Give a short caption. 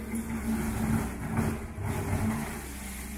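Doosan DX140W wheeled excavator's diesel engine running steadily while its bucket rakes and drops concrete and brick rubble.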